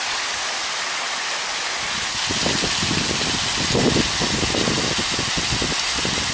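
Small stream of water spilling over and between granite boulders: a steady rushing hiss. From about two seconds in, irregular low rumbling gusts come in on top and grow louder.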